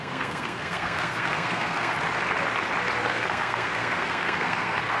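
Audience applauding, building over about the first second and a half and then holding steady.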